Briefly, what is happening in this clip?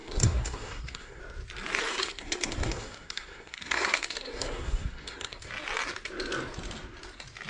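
Mechanical rope ascenders working up a caving rope: cams sliding and gripping.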